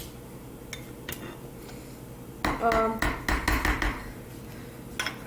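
Metal spoons chopping and tapping on a wooden cutting board, cutting Oreo pieces into softened ice cream. A few light taps, then a quick flurry of knocks about two and a half seconds in, and one more knock near the end.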